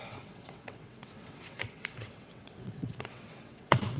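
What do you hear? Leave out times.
Plastic freezer container crusted with thin frost flakes being handled: faint ticks and rustles.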